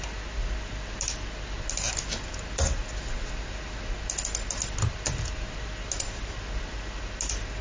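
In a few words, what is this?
computer keyboard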